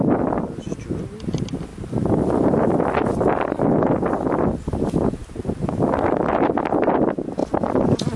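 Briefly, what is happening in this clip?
Wind buffeting the microphone in three long gusts, a rough rumbling rush with short lulls between them.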